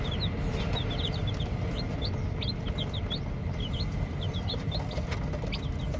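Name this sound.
chick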